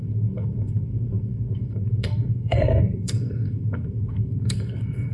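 Chewing and mouth sounds of someone eating, a scatter of small wet clicks over a steady low hum, with one sharp knock about two and a half seconds in.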